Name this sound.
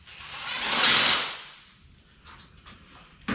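drill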